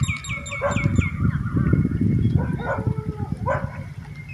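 A bird's quick run of about eight falling chirps in the first second, then a few shorter calls, over a steady low rumble.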